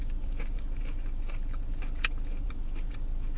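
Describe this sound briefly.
A person chewing a bitten chicken nugget with the mouth closed, a few faint soft clicks of chewing scattered through, over a steady low hum.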